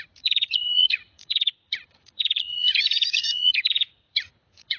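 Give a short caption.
Prenjak songbirds calling in fast, busy strings of sharp, high chirps that come in clusters with short gaps: a prenjak lure-call recording of the excited, noisy kind ("prenjak ribut") used to draw wild prenjak in.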